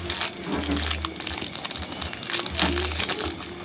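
Thin plastic card-pack wrapper crinkling and rustling as hands handle it and the trading cards, a dense run of small crackles.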